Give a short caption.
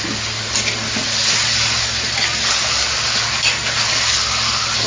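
Marinated chicken pieces sizzling in a wok while a metal spatula stirs them, scraping and knocking against the pan.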